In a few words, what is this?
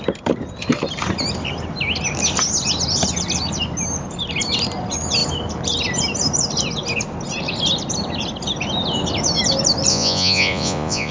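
bird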